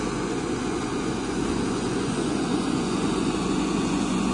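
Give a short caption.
JCB 3DX backhoe loader's diesel engine running under load as the front loader bucket works soil.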